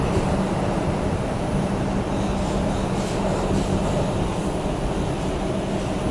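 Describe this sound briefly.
Inside a moving R142 subway car: steady rumble of the wheels on the rails with a constant low hum.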